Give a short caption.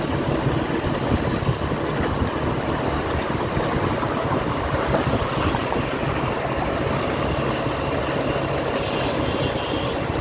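Road traffic noise heard while riding along a busy road.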